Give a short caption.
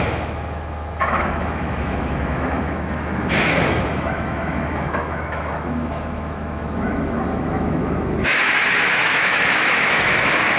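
Vacuum forming machine running its cycle.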